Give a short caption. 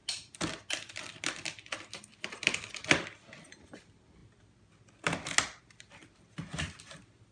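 Plastic wrap and packing straps being pulled and cut off a cardboard box: crinkling and rustling in several stretches, with many sharp clicks and snaps throughout.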